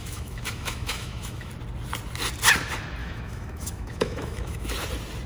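Handling noise of a scuba weight pocket and nylon webbing being fitted to a backplate and wing: rustling with a few light knocks and scrapes, the loudest about two and a half seconds in.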